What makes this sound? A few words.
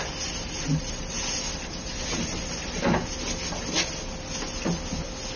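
freezer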